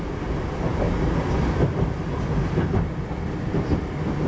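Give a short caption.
Moscow metro train type 81-765.2 running between stations, heard from inside the car: steady running noise with rail clatter.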